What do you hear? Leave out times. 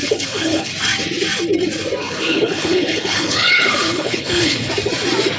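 Domestic pigeons cooing, several calls overlapping and wavering in pitch.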